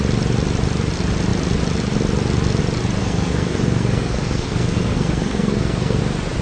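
Domestic cat purring: a soft, steady low purr in even waves about a second long.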